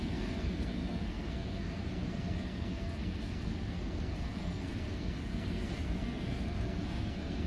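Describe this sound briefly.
GO Transit commuter train running between stations: a steady low rumble with a few faint clicks scattered through.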